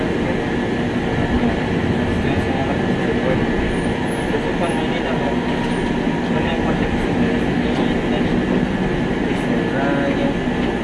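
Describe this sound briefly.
Steady hum of shop machinery with several constant tones, with faint voices in the background now and then.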